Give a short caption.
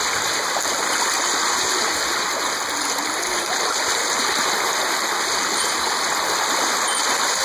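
Shallow water washing and splashing steadily as small waves run over a concrete ramp and a big hand-held catfish churns the water.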